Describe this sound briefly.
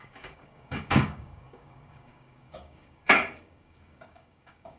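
Kitchen clatter as plates, pots and fittings are handled: a few knocks and clunks.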